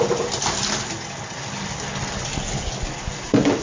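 Tap water running steadily into a bathtub, with a splashing clatter of small rubber ducks being tipped into the water about half a second in. A brief knock near the end.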